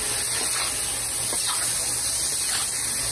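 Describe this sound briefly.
Onions and garlic frying in hot oil in a pan: a steady sizzling hiss.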